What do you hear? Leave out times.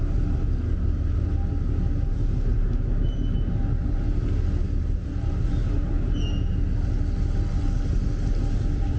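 A boat's engine running steadily: a loud, low drone with a constant hum.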